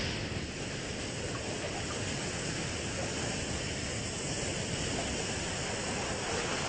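A steady rushing noise that starts suddenly and holds even throughout.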